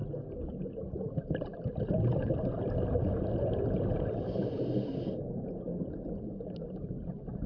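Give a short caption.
Scuba regulator breathing heard underwater.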